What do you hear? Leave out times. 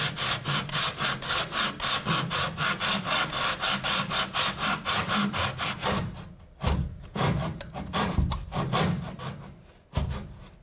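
Handsaw cutting through the foot of a wooden door surround, its blade held flat on an offcut.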